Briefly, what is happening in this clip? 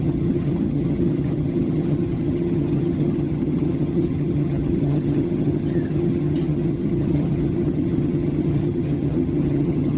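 Steady in-flight cabin noise of a Boeing 737-800, the CFM56 engines and rushing airflow heard inside the cabin as a loud, even low roar.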